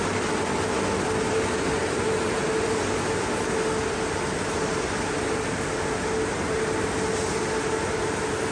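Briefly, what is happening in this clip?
Car wash tunnel side-wash brushes spinning and scrubbing along a car's sides under water spray, a steady rushing sound over a constant machinery hum.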